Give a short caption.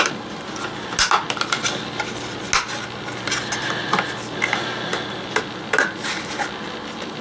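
About half a dozen sharp plastic clicks and knocks, scattered irregularly, with softer ticks and rustles between, as the silicone outer skin of an OtterBox phone case is pried and peeled off its hard plastic shell.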